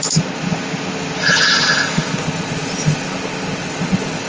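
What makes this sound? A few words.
clicks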